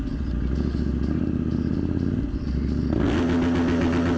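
Motorcycle engine idling with low street noise. About three seconds in the sound shifts to a brighter, steadier engine hum.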